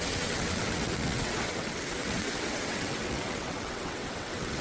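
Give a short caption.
Waterfall cascading over layered rock ledges into rough Lake Erie shore water with waves breaking, a steady rush of water with a few louder surges.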